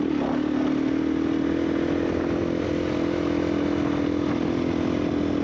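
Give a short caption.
KTM 350 EXC's single-cylinder four-stroke engine running under way, its pitch rising and falling slowly several times as the throttle opens and closes.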